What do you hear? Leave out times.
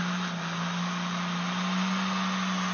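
Ford 8600 altered-farm pulling tractor's turbocharged diesel engine running at full power under the load of the sled.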